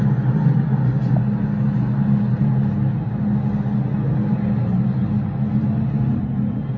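Steady loud low rumble in an MTR underground station, typical of a metro train running nearby, with no clear change or distinct events.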